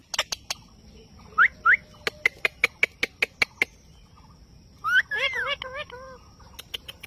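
Indian ringneck parakeets: runs of sharp clicks, about four a second at their fastest, two short rising chirps about one and a half seconds in, and a wavering, warbling call about five seconds in.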